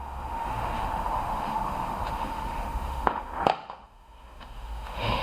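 Rag wiping hand tools over a plastic socket-set case against a steady background hum, with two sharp clicks of metal tools set down a little over two and a half seconds in.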